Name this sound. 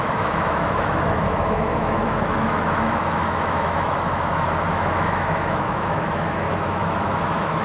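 boat engine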